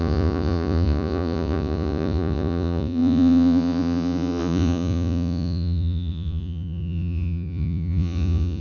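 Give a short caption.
Porsche GT2 RS twin-turbo flat-six with a titanium straight-pipe exhaust, run hard through the gears. The pitch climbs and drops again and again, with sharp cracks at the shifts.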